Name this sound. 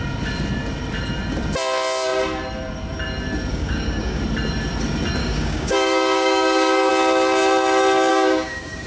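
train horn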